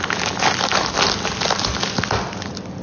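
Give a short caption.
Paper wrapping crinkling and rustling as it is pulled and torn off a package by hand, with a few sharp snaps.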